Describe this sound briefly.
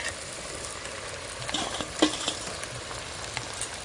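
Torn oyster mushrooms tipped into a pan of hot masala and green peas, sizzling softly, with a few sharp clicks as they land.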